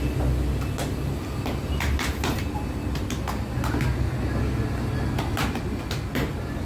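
Feteer dough being flapped through the air and slapped and patted onto a metal-topped work table, giving sharp, irregular slaps over a steady low hum.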